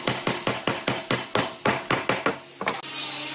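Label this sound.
wood knocking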